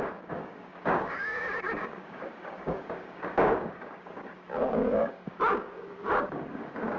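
A stallion whinnying and neighing several times, with sharp thumps in between, on an old film soundtrack.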